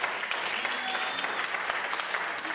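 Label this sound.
applause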